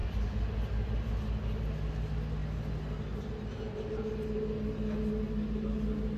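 A river ferry's engine drones steadily, holding a few low tones, over a fluttering low rumble of wind on the microphone.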